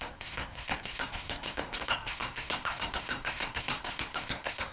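A deck of tarot cards being shuffled overhand in the hands: a quick run of card slaps and riffles, about five or six a second, that stops shortly before the end.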